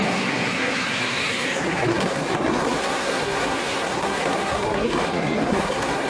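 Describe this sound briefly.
Car engine accelerating hard at full throttle in a roll race.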